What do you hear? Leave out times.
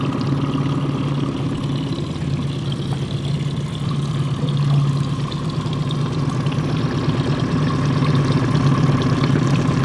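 Mercury outboard motor running steadily at trolling speed, an even low drone with a higher steady whine.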